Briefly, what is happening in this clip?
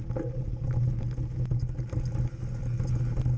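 Mountain bike descending a dirt and rock trail at speed: wind rushing over the handlebar camera and tyres rumbling on the ground, with the bike clattering and rattling over the rough surface.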